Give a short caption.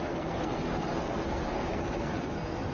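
Helicopter engine and rotor noise, heard from aboard the aircraft in flight.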